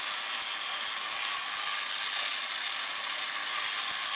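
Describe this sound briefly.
Battery-powered walking robot toy's small motor and plastic gears whirring and ratcheting steadily as it walks.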